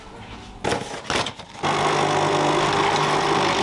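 Two knocks, then a small electric appliance switches on and runs with a steady hum and hiss. It cuts off abruptly at the end.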